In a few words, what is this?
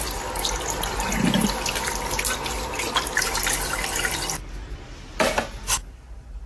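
faucet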